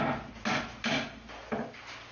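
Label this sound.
hammer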